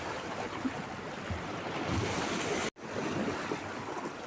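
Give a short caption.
Small waves washing and splashing over shoreline rocks on a calm sea.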